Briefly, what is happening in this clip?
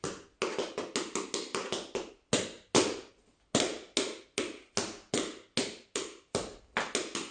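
Tap shoes striking a hard floor as a tap dancer dances a step combination.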